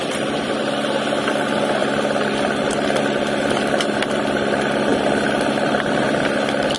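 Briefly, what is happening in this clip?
JCB 3DX backhoe loader's diesel engine running steadily while the backhoe arm digs and drags out shrub roots. Occasional short, sharp cracks and knocks come through from roots and branches breaking.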